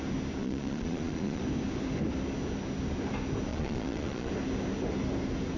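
Staten Island Railway R44 subway car running along the track: a steady rumble with wheels clicking over rail joints now and then, the plainest click about two seconds in.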